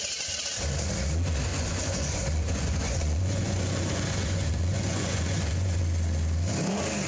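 Lifted Chevrolet truck's new 500-horsepower engine idling loud and deep through dual Flowmaster exhausts, with a brief rise and fall in pitch near the end.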